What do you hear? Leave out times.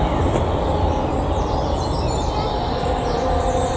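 Outdoor ambience of a car engine fading away as the car drives off, with small birds chirping now and then.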